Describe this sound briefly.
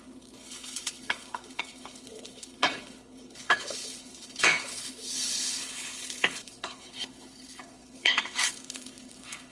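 A cheese-filled tortilla frying in a nonstick pan, sizzling, while a wooden spatula knocks and scrapes against the pan as the tortilla is folded over and pressed down. The knocks come irregularly.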